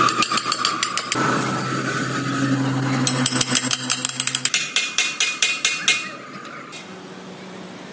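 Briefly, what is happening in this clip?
Heavy manual lathe running with a steady low hum while boring a large steel bearing housing.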